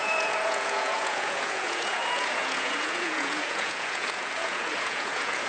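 Studio audience applauding steadily, with a few voices calling out over the clapping.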